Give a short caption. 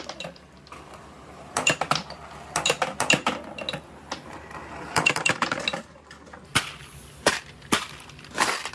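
Balls rolling and rattling down a long clear plastic marble-run tube in one dense, continuous run. After a short silence comes a string of separate sharp clacks and knocks as single balls drop out and strike the track and each other.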